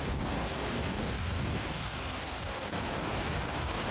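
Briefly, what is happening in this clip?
Steady rush of a small waterfall pouring over rocks into a pool.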